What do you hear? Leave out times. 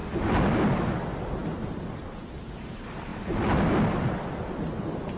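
Heavy rain falling steadily under a thunderstorm.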